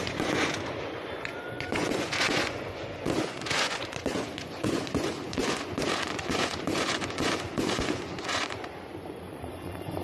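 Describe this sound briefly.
Fireworks display: a rapid run of bangs and crackles from bursting shells.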